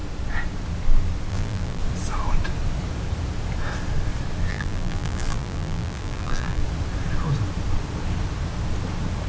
via San Vito, Trieste, Italy - small window with riped safety net
whispering voices ... wondering why there is someone standing still, close to small window, with hand, silently projected inside ... discussing dilemma on what kind of sounds are almost inaudible